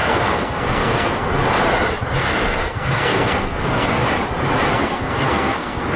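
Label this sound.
level crossing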